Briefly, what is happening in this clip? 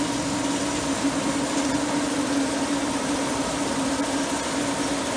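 CLAAS Lexion 530 combine harvester running while cutting barley: a steady drone from the engine and threshing machinery.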